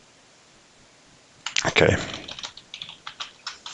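Typing on a computer keyboard: a quick string of key clicks in the second half, after near silence. About two seconds in, a short voice sound is the loudest thing.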